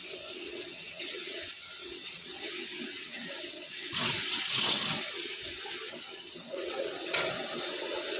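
Hands working thick, wet masala paste into a raw whole chicken: soft squishing, with a louder burst of scooping and smearing about four seconds in and a single sharp click near the end, over a steady background hiss.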